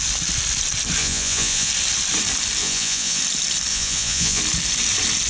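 Smash-burger patties sizzling in bacon fat in a frying pan over campfire coals, with a steady hiss. A small plastic spatula presses and scrapes them flat against the pan.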